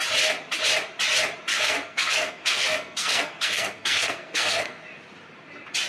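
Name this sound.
rasping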